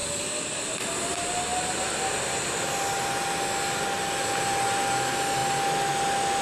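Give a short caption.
TIG welding arc burning on thin metal tubing.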